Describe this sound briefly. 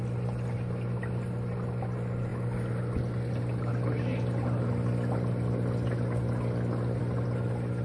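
Saltwater aquarium sump running: a steady electric hum from the pump under a constant trickle and splash of water pouring into the LifeReef acrylic sump.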